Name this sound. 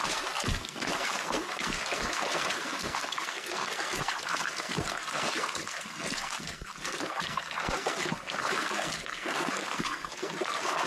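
water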